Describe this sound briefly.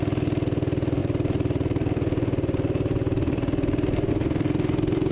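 Mini bike engine, fitted with an exhaust header and a 22 mm racing Mikuni carburetor, running hard under way on a speed run.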